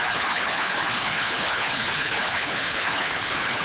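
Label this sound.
hail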